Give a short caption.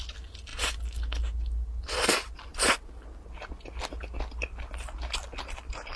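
Close-miked eating: biting into and chewing a noodle-filled rice-paper roll, with a rapid run of crackly clicks.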